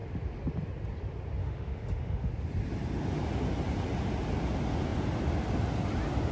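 Rushing whitewater of the Una River rapids, a dense, steady hiss of flowing water that grows louder about three seconds in.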